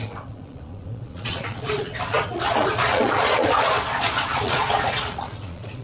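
Water splashing and sloshing in a baby bathtub during a bath. It picks up about one and a half seconds in, with quick irregular splashes, and dies down near the end.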